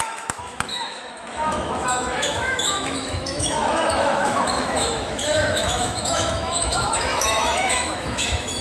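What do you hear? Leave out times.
Basketball bouncing on a hardwood gym floor, with short high squeaks of sneakers and crowd voices echoing in the gym.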